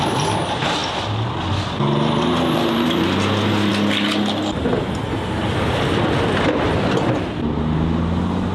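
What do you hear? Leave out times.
Heavy Tatra off-road trucks' diesel engines running hard under load, their pitch stepping up and down as they power through mud and over rough dirt track.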